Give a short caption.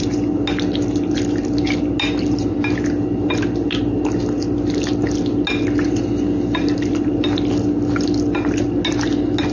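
Wooden chopsticks stirring raw chicken wings in marinade in a ceramic bowl: frequent irregular clicks and taps of wood against the bowl, over a steady low hum.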